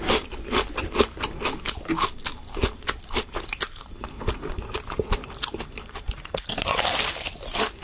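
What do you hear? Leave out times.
Close-miked eating: soft chewing of soy sauce marinated raw crab and rice.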